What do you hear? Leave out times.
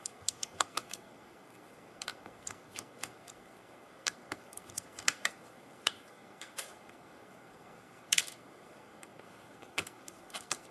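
Irregular small clicks, taps and rattles of plastic and metal laptop parts being handled and pried apart by hand, with a few louder knocks of parts or tools against the bench or chassis.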